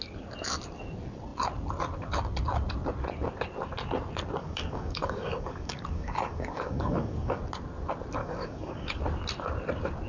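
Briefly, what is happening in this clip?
A person chewing and crunching food close to a clip-on microphone, with many small crackles and clicks throughout.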